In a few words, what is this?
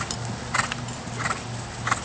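horse hooves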